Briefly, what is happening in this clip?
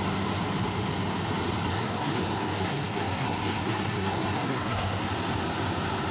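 FMWorld Ruilong Plus tracked rice combine harvester running steadily as it harvests rice: a loud, even machine noise with a constant low hum.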